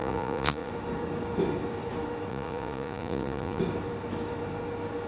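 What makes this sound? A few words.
diesel engine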